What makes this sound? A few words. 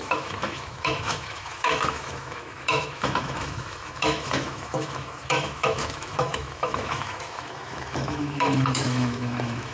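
stirring pot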